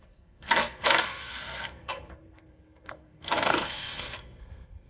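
Cordless drill/driver running in two short bursts, the first a little longer, as it drives screws into the log to fasten a ladder guide rail for milling.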